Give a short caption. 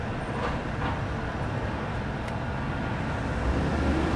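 BMW climate-control blower fan running high, a steady rush of air through the dash vents, with a few faint clicks of the climate-control buttons.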